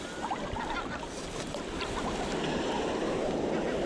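Sea water lapping and sloshing around an inner-tube fishing float, with a few small knocks and one sharper click about one and a half seconds in.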